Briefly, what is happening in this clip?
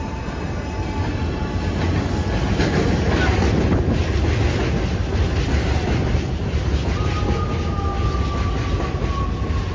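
New York City subway train running through a station.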